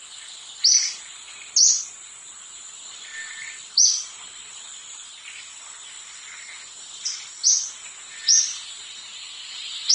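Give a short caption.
Forest ambience.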